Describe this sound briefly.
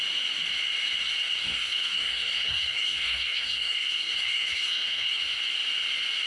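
A steady high-pitched insect chorus that drones on without a break.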